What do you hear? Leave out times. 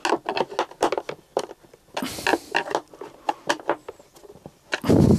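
Hand screwdriver driving screws into the plastic motor head of a Numatic Henry vacuum cleaner: repeated small clicks and scrapes of the screwdriver and plastic parts, with a couple of heavier knocks.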